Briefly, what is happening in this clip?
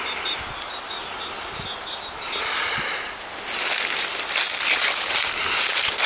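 Footsteps crunching and rustling through dry leaf litter and twigs.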